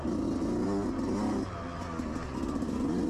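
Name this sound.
dirt bike engine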